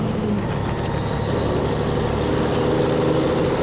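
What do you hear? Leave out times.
Cabover Peterbilt 362's diesel engine pulling under load, its note changing in steps as the truck is shifted up through the gears.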